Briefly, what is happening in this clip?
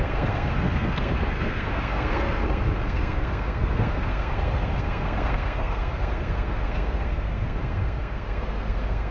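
Wind noise on a GoPro Hero 8's microphone: a loud, steady low rumble with a rush of hiss above it.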